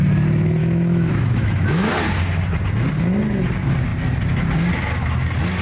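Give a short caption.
Big muscle-car engines, among them a supercharged one, idling with a lumpy rumble as the cars cruise slowly past.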